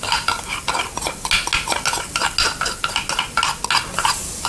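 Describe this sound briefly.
Metal spoon scraping and knocking inside a wooden mortar to empty pounded garlic into a cooking pot.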